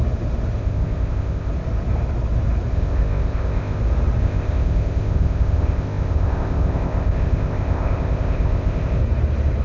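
Steady low rumbling background noise with no distinct sounds standing out.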